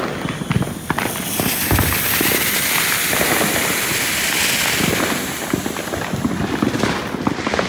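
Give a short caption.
Fireworks and firecrackers popping and crackling: many sharp bangs close together over a continuous hiss.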